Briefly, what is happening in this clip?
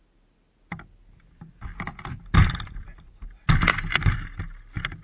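Close handling noise from a camera being moved and set down: a run of irregular knocks, scrapes and rubbing bumps.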